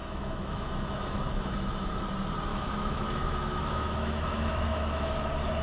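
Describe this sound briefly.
Jet ski engine running steadily at speed, over a rush of wind and water.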